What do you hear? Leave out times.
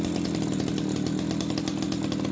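Kioritz RMB343D brush cutter's small two-stroke engine with a 37 mm cylinder, running at a steady speed without revving up or down.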